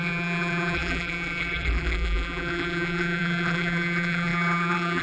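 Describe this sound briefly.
Arctic Cat Z1 Turbo snowmobile's turbocharged four-stroke three-cylinder engine under hard throttle.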